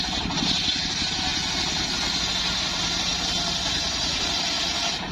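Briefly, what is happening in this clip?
Homemade circular sawmill's large blade ripping logs lengthwise, with the motor driving it running continuously.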